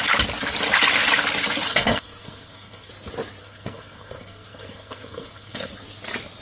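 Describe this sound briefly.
Water running and splashing, with scattered knocks and clicks of things being handled.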